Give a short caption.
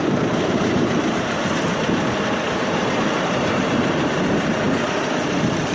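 John Deere 5115M tractor's diesel engine running steadily at idle.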